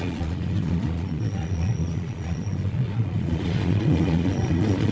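Passenger train coaches running, heard from an open coach doorway: a steady low rumble of wheels on track, swelling louder about four seconds in as the coach passes close to a stone bridge pier.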